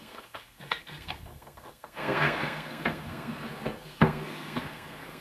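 Large plywood drawer pulled open on its runners: a few light handling clicks, then a rumbling slide with a sharp knock just over three and a half seconds in.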